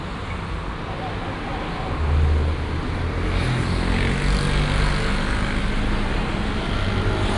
Traditional street, Traffic sound
10 April 2017, ~17:00